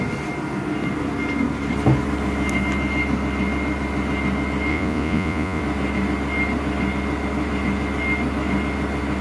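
Reebok GT40S treadmill running unloaded, its motor and belt giving a steady hum with a thin high whine, while the incline motor raises the deck. A single sharp click about one and a half seconds in.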